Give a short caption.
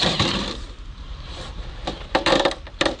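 Sharp knocks and clatters of a Traxxas TRX-4 RC rock crawler on the rocks as it climbs.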